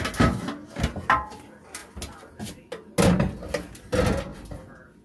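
Kitchen handling noises: a string of sharp knocks and clatters as a metal roasting pan is moved off the counter, the loudest about half a second and three seconds in.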